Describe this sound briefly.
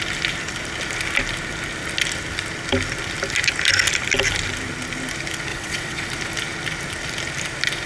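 Underwater sound heard through a GoPro's waterproof housing on a fishing line: sparse, irregular sharp clicks and short crackles over a steady hiss and a faint steady hum.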